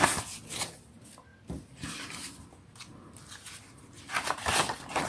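Paper banknotes rustling and flicking as they are counted and sorted by hand, in several short, soft bursts.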